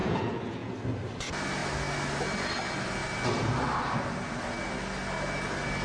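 Steady, fairly loud mechanical noise, like machinery running, that steps up suddenly about one and a half seconds in, with a thin high tone held through the middle.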